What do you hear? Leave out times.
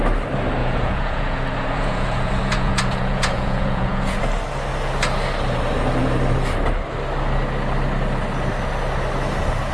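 Large diesel truck engine running steadily.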